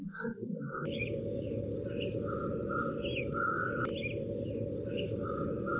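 Outdoor ambience: birds chirping in short repeated phrases over a steady low hiss that comes in about a second in.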